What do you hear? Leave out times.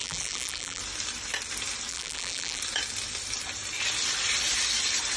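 Seasoned chicken breast strips frying in hot olive oil in a pan.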